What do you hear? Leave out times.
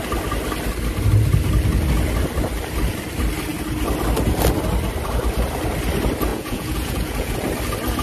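A small fishing boat's engine running steadily while the boat moves through the sea, with water rushing along the hull.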